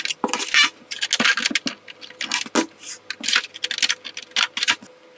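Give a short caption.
Scrapes, taps and clicks of hands handling a lightweight 3D-printed plastic model-aircraft wing on a cutting mat, with side cutters snipping a thin wire at the wingtip. The sounds come as scattered short clicks and scratches.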